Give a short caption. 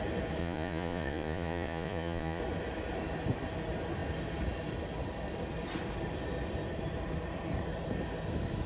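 Covered hopper cars of a Union Pacific grain train rolling past, with a steady loud rumble and clatter of steel wheels on rail. A thin steady wheel squeal rides above the rumble.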